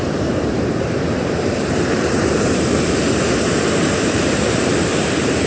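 Surf breaking on a sandy beach, with wind buffeting the microphone: a loud, steady rushing noise.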